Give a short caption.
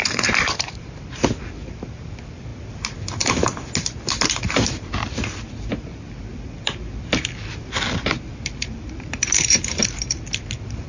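Hands rummaging through jewellery-making supplies: plastic packaging rustling and crinkling, with small clicks and jingles of little metal parts.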